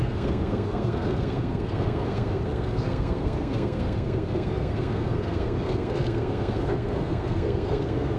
[IIIV+tdr] - Vukov Spomenik, stanica: hol